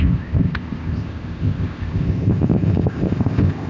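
Wind buffeting the microphone: an uneven low rumble that gusts up more strongly about two and a half seconds in.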